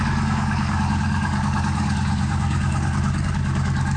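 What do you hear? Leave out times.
2014 Yamaha Bolt's air-cooled V-twin running at a steady idle through its stock exhaust, just after being started.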